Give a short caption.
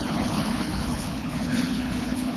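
Metro escalator machinery running: a steady, continuous low mechanical rumble.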